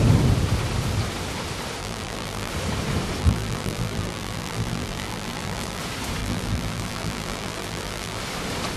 Sound effects > Natural elements and explosions
Summer thunderstorm with sounds of rain and thunder
lightning, rain, raining, thunder, thunderstor, weather